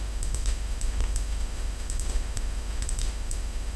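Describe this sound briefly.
Irregular computer mouse button clicks, with a few keyboard key presses (Shift and Ctrl), over a steady low electrical hum.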